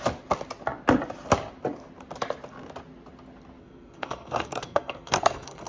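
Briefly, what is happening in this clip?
Scissors cutting and crinkling a hard plastic blister pack and its cardboard backing card.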